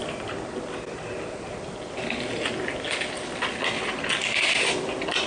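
Close-miked chewing of a mouthful of doner wrap: wet mouth clicks and smacks, faint at first and growing busier about one and a half seconds in.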